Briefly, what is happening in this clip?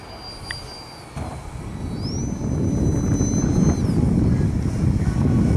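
Wind buffeting the microphone in gusts.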